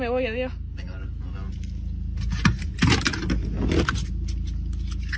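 Inside a car, a steady low engine-like hum runs throughout. Sharp clicks and rattles come from the interior door handle and latch being worked, most of them between about two and four seconds in.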